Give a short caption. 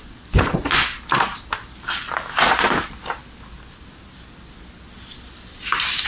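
Pages of a paperback picture book being turned by hand.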